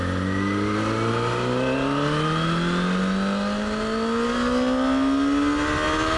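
Motorcycle engine accelerating hard through one gear without a shift, its pitch climbing steadily for about seven seconds, over wind and road noise.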